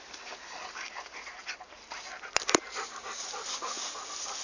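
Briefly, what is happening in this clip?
Dog chewing and gnawing on a hard stalk of sugarcane: scattered crunches and wet mouth sounds.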